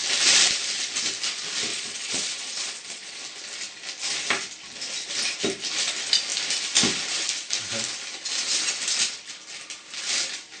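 Rummaging through a bag of spare cassette-deck drive belts and small parts: rustling with scattered light clicks and clinks.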